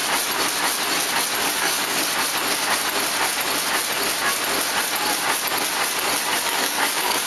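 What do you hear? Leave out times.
Fiberglass mesh weaving loom running at speed: a steady, rapid mechanical clatter with a lot of hiss.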